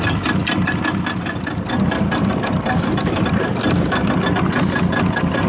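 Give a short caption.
Small boat engine running steadily, with a fast, even clatter of ticks over its low drone.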